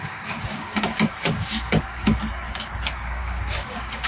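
Scattered light clicks and taps of a screwdriver on the sheet-metal shield over a flat-panel TV's T-con board as the shield is unscrewed and handled, with a quick cluster of clicks near the end.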